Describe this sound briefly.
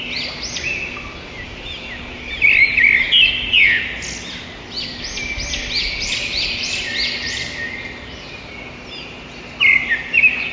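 Birdsong.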